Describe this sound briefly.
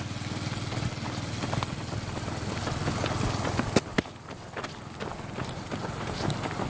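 A vehicle engine running steadily at low speed.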